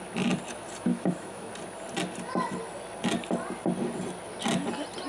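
Tin snips cutting a small piece of wire window screen: a series of short, crisp snips at an uneven pace, about eight in all.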